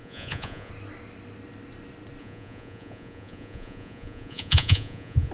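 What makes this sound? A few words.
keyboard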